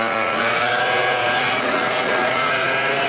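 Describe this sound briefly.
100cc two-stroke racing kart engine heard onboard at speed, its pitch climbing as the kart accelerates and falling as it slows for corners.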